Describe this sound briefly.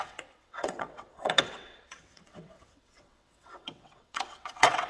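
Snowmobile chain case being wiggled loose by hand.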